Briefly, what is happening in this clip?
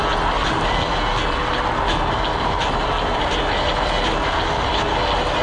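Vehicle engine running steadily at speed over snow-covered ice, a loud, even drone with no let-up.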